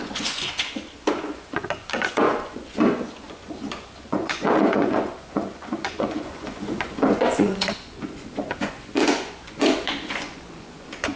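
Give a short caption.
Irregular clicks, knocks and scrapes of a flathead screwdriver prying plastic license-plate lamp housings out of a car's tailgate trim.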